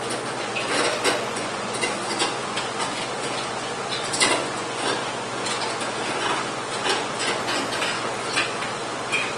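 Irregular light clicks and taps from computer parts being handled and fitted during a PC build, with a couple of sharper clicks about halfway through and near the end.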